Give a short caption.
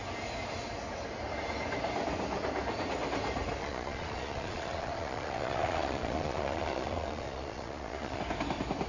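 Freight train of autorack cars rolling past at close range: a steady rumble of steel wheels on the rails with rhythmic clicking over rail joints.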